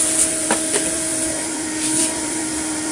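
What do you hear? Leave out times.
A vacuum cleaner running steadily with an even motor hum, its hose and dusting brush sucking dust out of a pleated vacuum filter.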